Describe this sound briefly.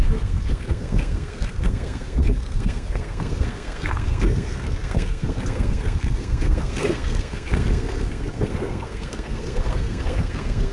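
Water sloshing and splashing against a kayak's hull close to the microphone as it moves down a shallow, riffled river: an uneven rushing with frequent small irregular splashes.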